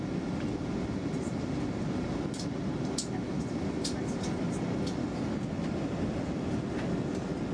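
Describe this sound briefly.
Steady cabin noise inside an Airbus A320 on descent: a continuous low rumble of engines and airflow, with a few light clicks scattered through it.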